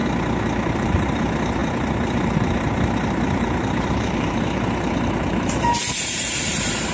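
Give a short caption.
Passenger train carriages rolling past over the level crossing.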